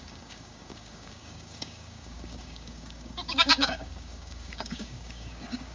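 A goat bleating once, a short wavering call about two-thirds of the way in, followed by a fainter call about a second later.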